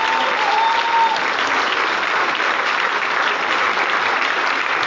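Congregation applauding steadily, with a voice calling out over the clapping in the first second or so.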